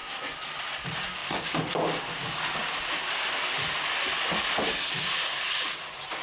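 Cardboard shoebox with a cat riding in it being pulled across a wooden floor, over a steady hiss, with a few sharp knocks: the loudest about one and a half seconds in and another about four seconds in.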